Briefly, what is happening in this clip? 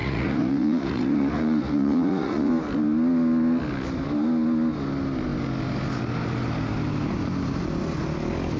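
KTM dirt bike engine being ridden off-road, revving up and down repeatedly as the throttle is worked.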